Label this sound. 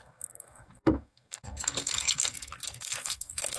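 plastic bag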